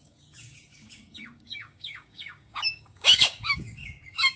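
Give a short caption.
A flock of rose-ringed parakeets chirping and squawking as they feed on grain, in short scattered calls.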